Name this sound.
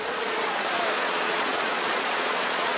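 stream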